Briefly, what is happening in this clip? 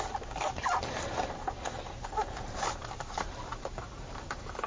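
Clear plastic blister pack crackling with irregular sharp clicks and snaps as it is pried off its cardboard backing card.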